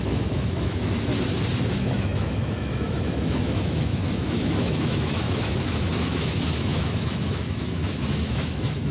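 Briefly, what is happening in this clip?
Freight cars of a Canadian National train rolling past a grade crossing: a steady, loud rumble of steel wheels on rail, with repeated clicks and clacks as the wheels pass over rail joints.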